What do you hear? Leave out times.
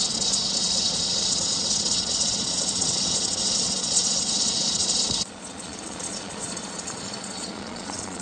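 CNC wire-cut EDM machine cutting: a loud, high hissing crackle from the wire cut and coolant flush over a steady low electrical hum.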